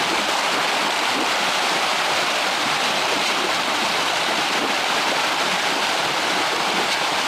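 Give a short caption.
Rainbow trout thrashing at the surface in a feeding frenzy: a dense, steady splashing and churning of water.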